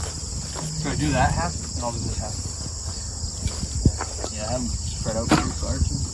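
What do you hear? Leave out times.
Steady high-pitched insect chorus, typical of field crickets, with faint rustling and soft thuds of the hunters handling the birds and a few faint voices.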